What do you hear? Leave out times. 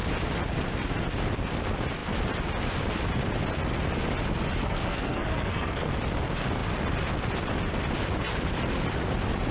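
Wind buffeting the microphone of a GoPro Hero Session mounted outside a moving car, over road and tyre noise from driving at speed. The noise is steady and even, heaviest in the low end.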